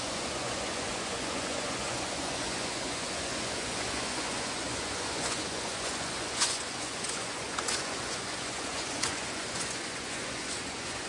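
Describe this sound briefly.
Mountain stream rushing over rocks, a steady wash of water noise.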